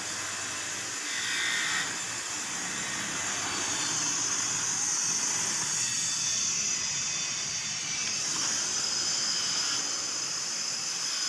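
Bench grinder running steadily with a high-pitched whir, while small power-window switch contact parts are held against its spinning wheel to clean the dirt off them.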